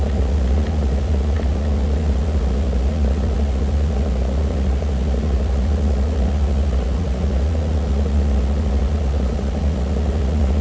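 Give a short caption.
Steady low rumble of a car's engine and road noise inside the moving car, as picked up by a dashcam's built-in microphone.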